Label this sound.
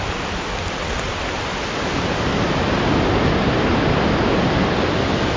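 river rapids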